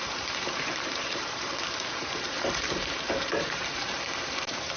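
Ground turkey and bell pepper frying in a nonstick pan, a steady sizzle. A few short knocks from the silicone spatula against the pan come past the middle, the loudest about three and a half seconds in.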